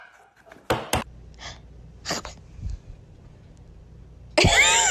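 A couple of faint clicks and short breathy snorts. Then, about four and a half seconds in, a dog starts a loud howl whose pitch wavers up and down.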